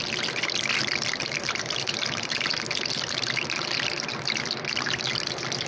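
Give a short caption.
Kadayıf rolls frying in hot oil in a pan over a wood fire, sizzling steadily with a dense fine crackle.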